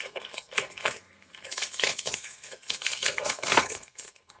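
Clear plastic bag crinkling and crackling as it is handled and pulled open by hand, in irregular bursts.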